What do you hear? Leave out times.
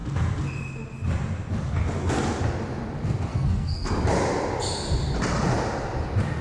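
Squash rally: a string of sharp hits as rackets strike the ball and it smacks off the court walls, with short squeaks of shoes on the wooden floor.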